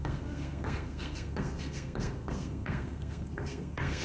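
Chalk writing on a chalkboard: a string of short taps and scrapes, irregularly spaced, as a line of words is written out.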